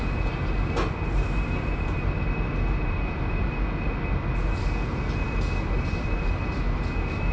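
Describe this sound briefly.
Steady roar of a restaurant kitchen's exhaust hood and gas range, with a steady high whine over it and a few light clinks of utensils.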